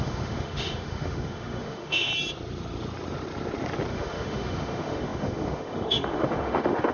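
Steady engine and road noise of a taxi being driven, with three short high-pitched beeps, the middle one the longest.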